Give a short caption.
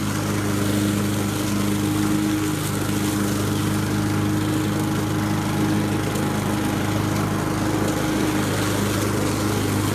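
Honda walk-behind lawn mower's single-cylinder four-stroke engine running steadily under load as it mows through leaf-covered grass. A constant drone that holds its pitch and level.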